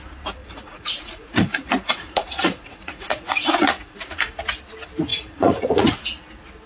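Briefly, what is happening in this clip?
Hard plastic parts of a rice dispenser (its lid and small clear plastic pieces) being handled and set down.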